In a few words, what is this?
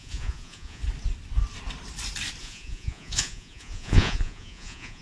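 palm leaves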